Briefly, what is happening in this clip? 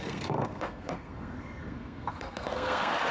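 Golf ball struck with a putter and running through a miniature golf obstacle, a string of sharp clicks and hollow clatters as it rattles down the chutes.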